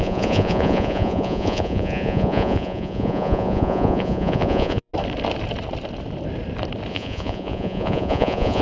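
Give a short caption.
Mountain bike riding over a rough grassy track: wind buffeting the action camera's microphone over the tyres' rumble and a steady patter of small rattles and knocks from the bike.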